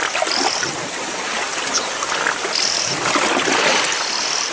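River water splashing and churning as a hippopotamus moves through the shallows toward feeding crocodiles.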